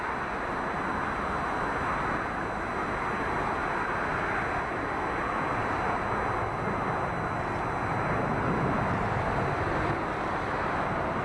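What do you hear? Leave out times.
Jet airliner engines running with a loud, steady rushing noise.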